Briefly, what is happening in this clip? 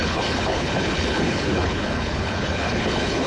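Amtrak stainless-steel passenger coaches rolling past at close range: a steady loud rumble of wheels on rail with clickety-clack over the joints and a thin high ringing tone held throughout.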